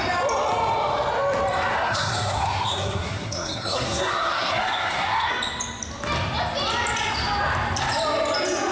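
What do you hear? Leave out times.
Game sounds of a youth basketball game in a large gym: a basketball dribbling and bouncing on the hardwood court amid continuous indistinct voices and shouts from players and spectators.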